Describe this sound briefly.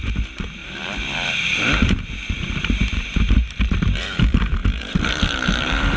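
Suzuki motocross bike engine heard onboard, revving up and dropping off again and again as the throttle is worked on and off around the track. Wind buffets the camera microphone throughout.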